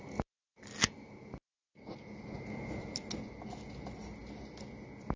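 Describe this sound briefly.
Paper stickers being peeled off a sticker sheet with metal tweezers and pressed onto a clear plastic keychain blank: crackly peeling and rustling with a few sharp clicks. It is broken by three brief gaps of dead silence.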